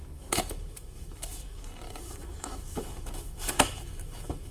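Hands peeling tape off a cardboard action-figure box with a clear plastic window and opening it: scattered crackling and clicking of the plastic and cardboard, with a few sharper clicks, one about half a second in and two near the end.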